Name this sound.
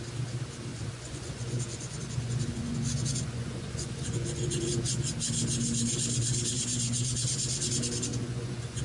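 marker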